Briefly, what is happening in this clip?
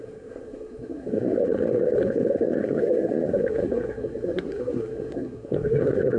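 A scuba diver breathing through a regulator underwater.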